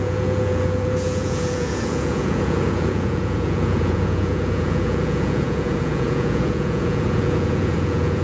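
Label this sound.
diesel locomotive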